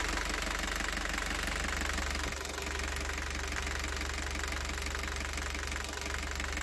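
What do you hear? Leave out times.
Hyundai Mighty II truck's four-cylinder turbo diesel idling with a steady diesel clatter, heard close over the open engine bay.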